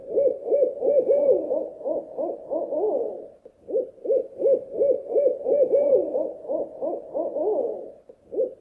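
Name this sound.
owl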